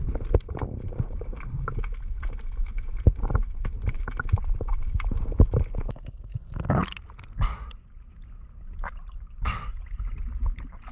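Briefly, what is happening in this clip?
Muffled water sloshing and gurgling around a camera held in the water, with many scattered clicks and knocks.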